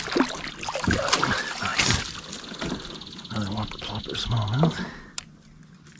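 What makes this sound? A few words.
fish splashing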